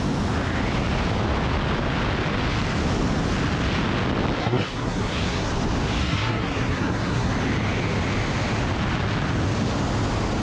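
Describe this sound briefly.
Loud, steady rush of freefall wind buffeting the camera's microphone during wingsuit flight.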